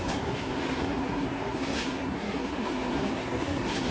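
Steady background rumble and hiss with a low hum and a few faint clicks, no speech.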